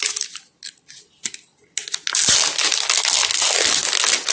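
Foil Pokémon booster pack (Sun & Moon Unified Minds) being torn open and crinkled by hand. There are a few light crackles, then from about two seconds in a loud stretch of tearing and crinkling foil.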